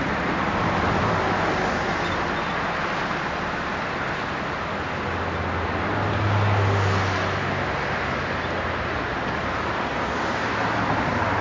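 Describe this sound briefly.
Steady road traffic.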